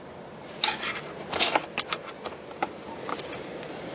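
Scattered plastic clicks and knocks from a car's rear centre armrest storage lid being opened and handled, the loudest about one and a half seconds in.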